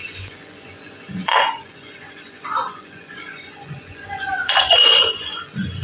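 Steel tea strainer and utensils clinking against a ceramic mug: a few short separate clinks, the loudest and longest cluster about four and a half seconds in as the strainer is set on the mug, then a low thump.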